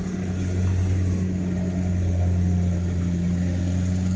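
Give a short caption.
Rice combine harvester's engine running with a steady low hum.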